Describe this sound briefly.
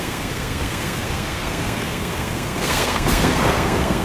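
Heavy rain falling in a steady hiss.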